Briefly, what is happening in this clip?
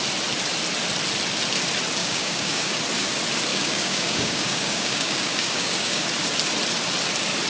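Heavy rain pouring steadily onto asphalt and standing water: a dense, even hiss that holds level throughout.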